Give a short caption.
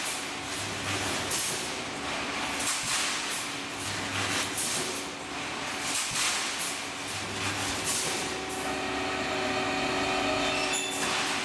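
Automatic rebar mesh welding machine running: steel bars clank and clatter continually over a steady machine hum.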